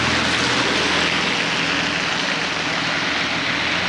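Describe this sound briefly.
Cars driving past on a wet, slushy street: tyre hiss on the wet road swells and fades as each car goes by, over low engine sound.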